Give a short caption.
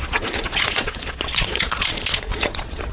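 Close-miked eating sounds, sped up to double speed: fingers squish and mix rice into chicken curry, with chewing and lip smacks in a dense run of quick wet clicks.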